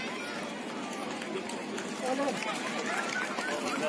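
Outdoor crowd chatter, several voices talking over one another, with one or two voices standing out more clearly and a little louder in the second half.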